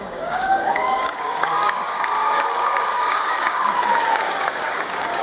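Audience applauding and cheering at a curtain call, with scattered claps and one long high cheer held for about three and a half seconds before it trails off.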